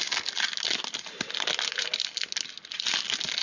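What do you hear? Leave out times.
Foil wrapper of a 2018 Donruss football trading card pack being torn open and crinkled by hand: a dense, continuous crackling and tearing.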